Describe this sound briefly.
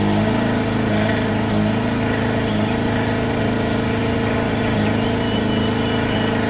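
Campsite generator engine running with a steady hum, while birds give short whistles that slide down in pitch.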